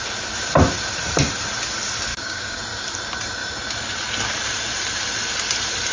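Raw beef chunks dropped into an oiled non-stick frying pan: two dull, wet thuds about half a second apart.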